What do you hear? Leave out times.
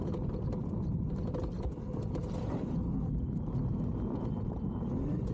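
Wind buffeting the microphone and tyre noise on the dirt as an electric YZ85 dirt bike conversion, a 72 V hub motor run as a mid drive, rides along a trail; there is no engine sound.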